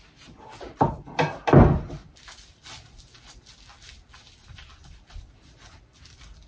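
Three dull thumps about half a second in, the last and loudest at around two seconds, then faint soft patting and rustling as gloved hands press sushi rice onto a sheet of nori on a cutting board.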